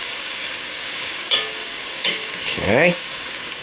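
Chopped garlic and crushed red chili peppers sizzling steadily in hot oil in an enameled cast-iron pot as the garlic browns, with a wooden spoon stirring and knocking twice against the pot, about a second and a half and two seconds in.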